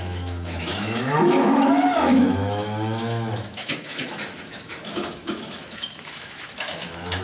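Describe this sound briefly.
Young cattle in a tie-stall barn.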